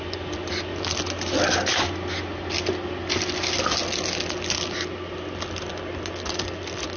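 Clear plastic packaging bags crinkling and rustling as plastic model-kit sprues are handled, in scattered short crackles with a sharper one about one and a half seconds in and a busier stretch of rustling near the middle.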